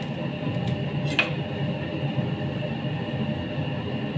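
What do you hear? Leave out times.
A steady droning hum.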